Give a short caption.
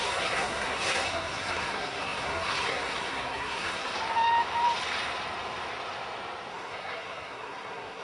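LNER Class K4 steam locomotive No. 61994 The Great Marquess, with a diesel locomotive coupled behind it, hauling a passenger train past.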